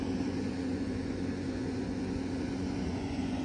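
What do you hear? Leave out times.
Camera drone's propellers humming steadily at one fixed pitch.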